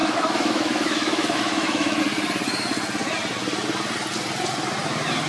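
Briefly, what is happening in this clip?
A motor vehicle engine runs steadily.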